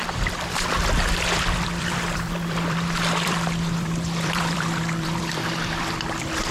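A distant boat engine drones steadily at a low pitch, over wind and water noise, with scattered light clicks.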